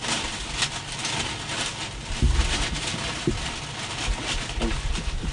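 Crinkling and rustling of a plastic carrier bag being handled close to a microphone, with a few dull knocks about two to four and a half seconds in.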